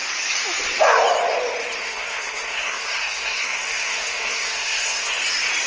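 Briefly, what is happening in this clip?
A large flock of birds chirping and twittering constantly, many small calls overlapping.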